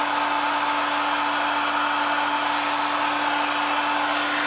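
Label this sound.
heat gun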